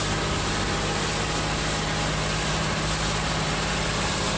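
Wooden passenger boat's engine running at a steady, unchanging drone while under way, over a constant rush of water and wind.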